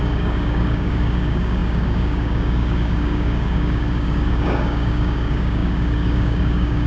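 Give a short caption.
Light amphibious aircraft's engine running steadily at low power as the plane taxis slowly on the water, off the step in displacement mode.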